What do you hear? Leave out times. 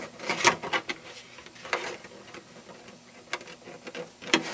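Light clicks, taps and rubbing of a thin plastic cockpit side panel being worked and slid into place inside a model airplane's fuselage.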